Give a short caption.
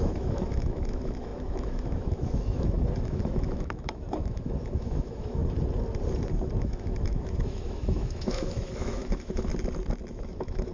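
Cyclocross bike ridden hard over a bumpy dirt track: knobby tyres rumble on the dirt while the bike rattles and clatters over the bumps, with a steady hum beneath.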